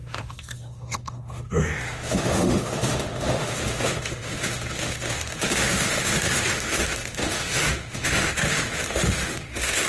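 Clear plastic bag crinkling and rustling as it is pulled off a large power amplifier. It starts about one and a half seconds in, after a few light clicks, and grows busier in the second half.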